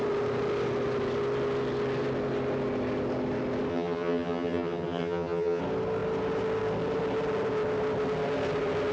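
Racing speedboat engine running flat out as the boat passes at speed, holding a steady, high-pitched note.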